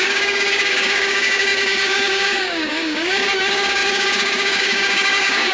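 Motorcycle engine revved up sharply, then held at high, steady revs, dipping briefly twice and climbing back each time.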